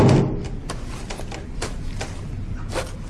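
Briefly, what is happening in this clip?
A canvas shoulder bag being handled: cloth rustling.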